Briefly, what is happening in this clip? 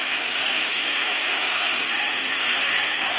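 Airbrush spraying black primer onto a plastic test piece: a steady, even hiss of air and atomised paint from the nozzle.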